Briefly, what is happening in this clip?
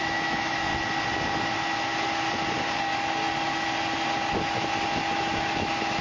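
Krone BiG X 1100 self-propelled forage harvester running: a loud, steady machine drone with constant whining tones that do not rise or fall.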